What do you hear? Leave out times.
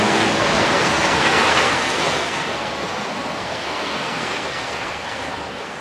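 Sea waves washing.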